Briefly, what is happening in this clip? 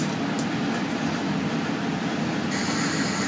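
Steady hum and rush of air from a biological safety cabinet's blower running.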